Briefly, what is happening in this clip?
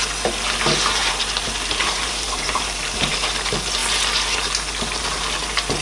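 Wooden spoon stirring thick egusi soup in a pot, with scattered soft knocks against the pot, over a steady hiss from the simmering soup.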